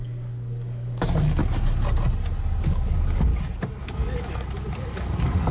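A steady low hum, then about half a second in, the noise of a car and street traffic heard from inside a car, with an engine running, wind buffeting and indistinct voices.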